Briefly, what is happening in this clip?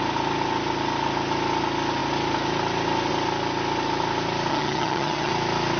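Predator Ghost 212cc single-cylinder four-stroke racing engine making a full dyno pull under load, its revs climbing steadily from about 3,200 to about 6,000 rpm.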